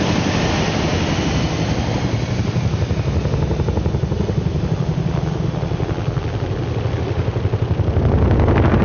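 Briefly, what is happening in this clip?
Military helicopters' rotors chopping steadily.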